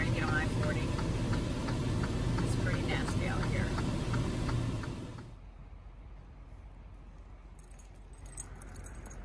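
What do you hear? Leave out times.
Steady low drone of a semi truck's engine and road noise heard from inside the cab.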